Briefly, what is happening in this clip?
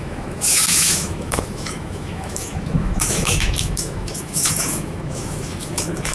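A sheet of ruled notebook paper rustling and crinkling as it is folded and creased by hand: faint, irregular bursts.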